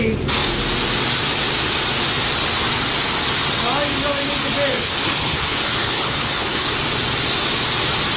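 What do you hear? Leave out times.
Car-wash spray wand rinsing a fabric convertible top: a steady hiss of water spray hitting the canvas.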